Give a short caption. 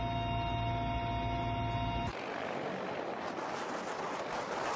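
Firefighting helicopter noise in separate clips joined by cuts.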